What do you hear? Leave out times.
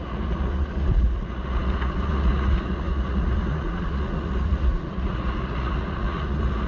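A mountain bike descending a gravel double track, heard through wind rushing over the microphone: a steady low rumble with tyre noise on gravel and frequent short sharp rattles of the bike over bumps.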